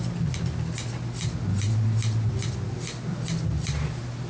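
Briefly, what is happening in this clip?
Grooming shears snipping through a puppy's coat.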